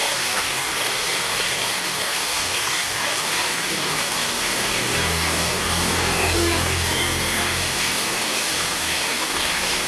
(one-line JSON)
{"title": "Minzu St., Yuli Township - Drainage channel", "date": "2014-10-09 16:32:00", "description": "Traffic Sound, Drainage channel, Water sound\nZoom H2n MS+XY", "latitude": "23.34", "longitude": "121.31", "altitude": "135", "timezone": "Asia/Taipei"}